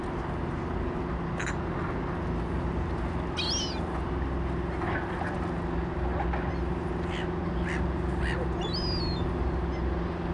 Oslo, Opera House [hatoriyumi] - Gabbiani, bambini e traffico lontano
Gabbiani, bambini e traffico lontano